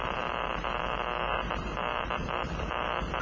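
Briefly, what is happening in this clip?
Powerline noise received by a Kenwood TS-480 transceiver on the 6-meter band, heard as steady static from the radio, the sign of electrical interference from nearby power lines.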